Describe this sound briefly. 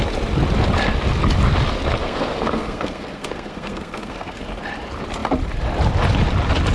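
Mountain bike riding a dirt trail: wind rushing over the microphone, tyres rolling on dirt and the bike rattling over bumps.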